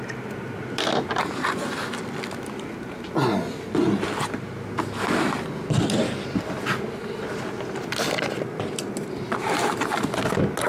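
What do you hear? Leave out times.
A cardboard box of baseball card packs being opened by hand and its foil packs handled. A few sharp knocks come first.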